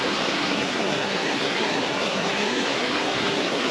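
Steady rushing of a small stream's water pouring close by.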